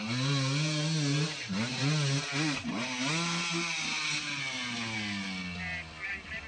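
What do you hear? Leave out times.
Dirt bike engine revving up and down under throttle while climbing a rutted trail, its pitch repeatedly rising and falling.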